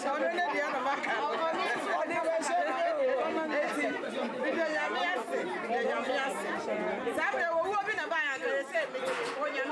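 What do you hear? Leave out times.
Speech only: a woman talking into a microphone, with other voices chattering around her.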